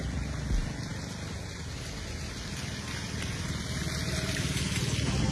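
Motor scooter riding through shallow floodwater on a road, getting louder toward the end as it comes closer, over a steady rushing noise.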